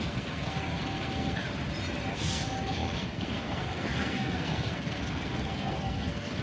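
Empty fuel tank wagons of a freight train rolling past on the track, a steady rumble of wheels on rail with a faint whine that comes and goes. A brief hiss sounds about two seconds in.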